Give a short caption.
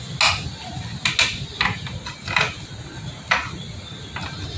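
Irregular light clicks and taps of small metal parts and pliers being handled while the rear brake master cylinder's pushrod linkage is refitted by hand.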